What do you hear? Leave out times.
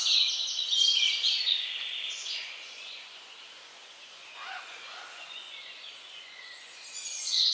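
Songbirds singing in woodland.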